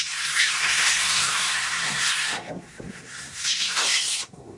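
Car wash water spray hissing against the car, cutting off a little past halfway, followed by a few softer splashing or rubbing sounds.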